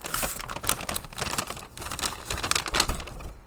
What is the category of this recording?
Sound effects > Objects / House appliances